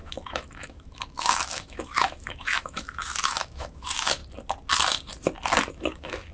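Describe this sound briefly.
Close-miked eating of mantis shrimp: repeated crunching bites and chewing, with sharp crackles coming thick and irregular.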